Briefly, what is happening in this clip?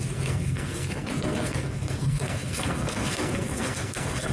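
Sheet of paper rustling and crinkling faintly as it is folded and creased by hand.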